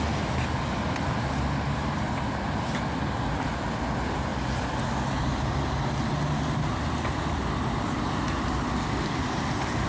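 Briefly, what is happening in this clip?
Road traffic on a wet street: car, van and lorry engines running, with tyres hissing through surface water.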